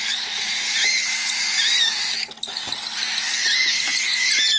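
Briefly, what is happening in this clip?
Cockatiel chicks giving raspy, hissing food-begging calls as they are hand-fed, a continuous chattering.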